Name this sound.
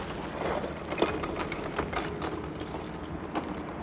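lava flow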